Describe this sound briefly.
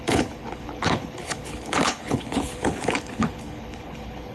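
A cardboard box being opened and unpacked by hand: scattered taps, knocks and scrapes of cardboard and of parts set down on a table.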